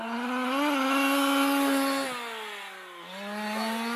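Losi 5IVE-T 1:5 scale RC truck's two-stroke petrol engine revving as the truck drives. The pitch climbs and holds high, drops off about three seconds in as the throttle eases, then picks up again.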